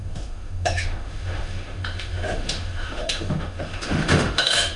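Stainless steel bowls clinking and scraping as rice is eaten from them, a few scattered sharp knocks, over a low steady hum.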